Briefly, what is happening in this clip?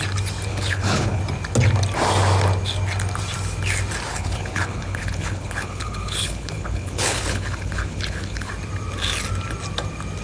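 A baby macaque biting and chewing juicy watermelon, with scattered small crunches and wet smacks, and now and then a knock or scrape as pieces are handled on the plate.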